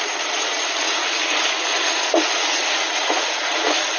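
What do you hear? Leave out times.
Pork pieces in oyster sauce sizzling steadily in a frying pan as a wooden spatula stirs them, with a few light knocks and scrapes of the spatula against the pan. The sauce is being cooked down until it dries and the pork turns oily.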